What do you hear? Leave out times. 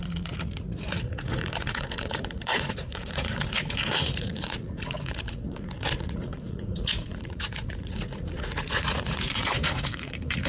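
Thin clear protective plastic film being peeled off a guitar's pickguard and pickup covers, crinkling and crackling in a steady stream of small irregular snaps.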